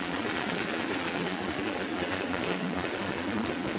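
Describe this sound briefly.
Snare drums of a marching drum section playing a rapid, continuous beat.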